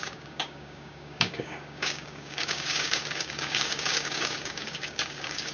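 Small 3D-printed plastic parts being handled and sorted by hand: irregular rustling and crinkling with a few light clicks of plastic pieces knocking together.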